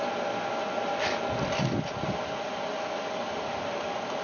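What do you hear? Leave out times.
A steady machine hum, with a few clicks and rustles as small plastic toy-tool parts and a plastic bag are handled.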